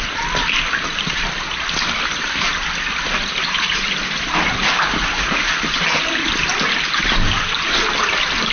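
Water trickling steadily over the stones of a cobbled alley, with scattered light knocks and two louder low thumps near the end.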